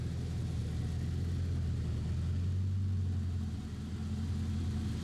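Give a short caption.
Bugatti Chiron Super Sport 300+'s quad-turbo W16 engine idling with a steady low drone.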